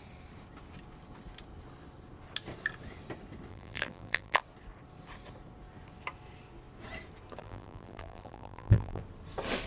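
Person sipping from an aluminium beer can, with a few sharp clicks and taps of the can about halfway through. A low thump and a short rustle of camera handling come near the end.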